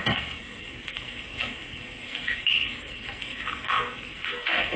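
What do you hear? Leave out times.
Eggs being cracked into a bowl.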